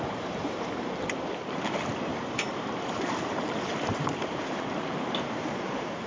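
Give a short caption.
Caspian Sea waves washing in with wind, a steady rushing noise.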